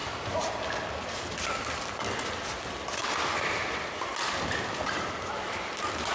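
Badminton doubles rally: rackets striking the shuttlecock in a string of sharp hits, the loudest about two-thirds of the way through, with brief squeaks of shoes on the court floor between them.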